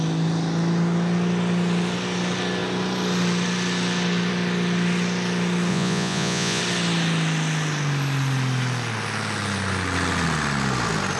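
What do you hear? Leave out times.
Ford Farm Stock pulling tractor's diesel engine running flat out under the load of the pulling sled.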